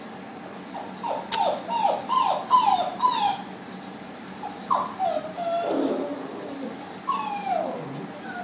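Alaskan malamute puppies whining: a quick run of short, high whines, each falling in pitch, starting about a second in, then a few more, further apart, later on. A single sharp click comes near the start of the run.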